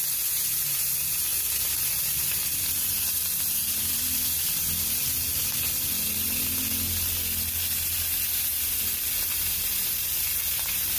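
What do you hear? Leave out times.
Whole galunggong (round scad) sizzling steadily on a hot grill pan as more fish are laid on.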